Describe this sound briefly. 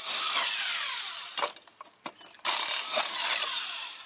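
DeWalt cordless power tool with a socket spinning the lug nuts off a Honda Accord's front wheel.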